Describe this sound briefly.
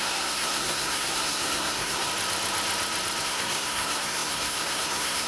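Petrol Vauxhall Corsa C engine idling with a misfire while its fuel injector connectors are unplugged one at a time. Pulling cylinder 1's injector makes a clear difference to the running; pulling cylinder 3's makes none, marking cylinder 3 as the misfiring one.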